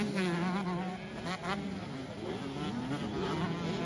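Several 125cc two-stroke motocross bikes revving hard as they pass, their engine notes overlapping and rising and falling in pitch with throttle and gear changes.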